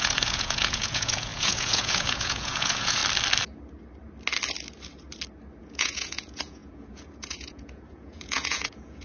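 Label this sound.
slime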